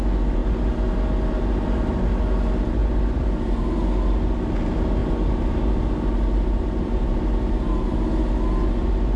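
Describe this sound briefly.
Kubota mini excavator's diesel engine running steadily while its hydraulic boom and thumb handle a felled pine log.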